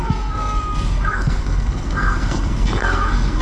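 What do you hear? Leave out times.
Stray cat meowing.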